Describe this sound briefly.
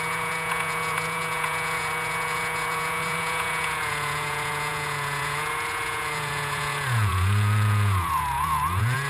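Electric motor and pusher propeller of an AXN Floater Jet RC plane, heard from a camera on board, whining steadily under throttle.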